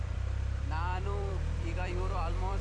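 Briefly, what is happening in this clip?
Small goods truck driving along with its engine running steadily, a low drone with road and wind noise.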